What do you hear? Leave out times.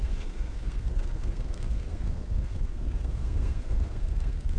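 Wind buffeting the GoPro's microphone on a sailboat's stern rail under sail: a loud, constant low rumble that flutters and gusts.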